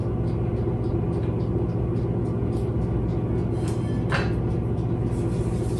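Silicone whisk stirring a thick chili paste and oil in a stainless steel bowl, heard over a steady low hum.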